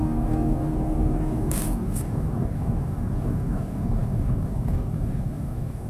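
Road and engine noise inside a moving car's cabin: a steady low rumble, with two short sharp sounds about two seconds in.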